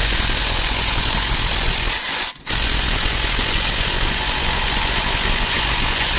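Parkside PDSSA 20-Li A1 cordless impact driver, a brushed 20 V tool, hammering a long 6 x 200 mm screw into a wooden beam, impacting under load with a steady high motor whine. It stops briefly about two seconds in, then drives again until near the end.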